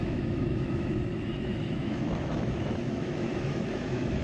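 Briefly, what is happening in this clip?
Airbus A380 jet engines running at taxi power as the aircraft rolls past.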